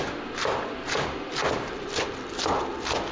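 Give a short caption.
Hands swishing napa cabbage leaves in a metal basin of water, splashing.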